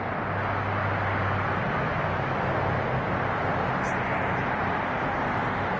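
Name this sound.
outdoor ambience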